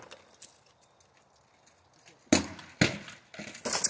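Rattan weapons striking a shield and armour in armoured sparring: a sharp crack about two and a half seconds in, another half a second later, then a quick flurry of blows near the end.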